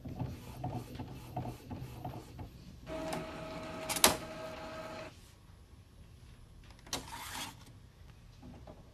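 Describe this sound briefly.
Epson P50 inkjet printer's mechanism clicking and whirring as it feeds the printed CD/DVD tray out.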